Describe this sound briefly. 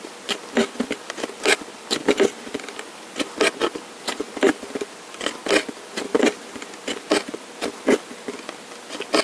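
Hand-embroidery needle punching through fabric stretched in a hoop.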